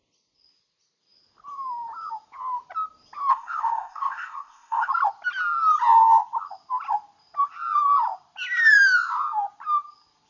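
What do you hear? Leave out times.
Australian magpie singing.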